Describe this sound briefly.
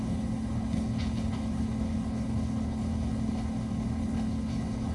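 Steady low mechanical hum.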